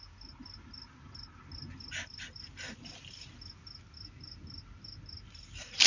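Crickets chirping in a steady high pulse, about four chirps a second, with a person's faint sniffles partway through and a loud sniff near the end while crying.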